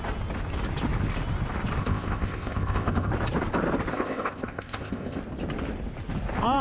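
Mountain bike rolling fast over rough trail ground, with a continuous clatter of tyres, chain and suspension over dirt and stones and a heavy low rumble.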